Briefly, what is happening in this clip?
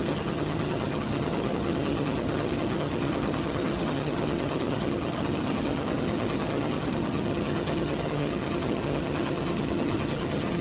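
Diesel engine running steadily with a fast, even chugging rhythm.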